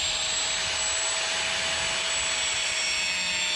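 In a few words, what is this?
angle grinder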